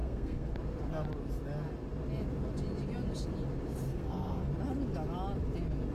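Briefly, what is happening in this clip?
Steady road and engine rumble inside the cabin of a light cargo van (kei van) driving through town, with conversation over it.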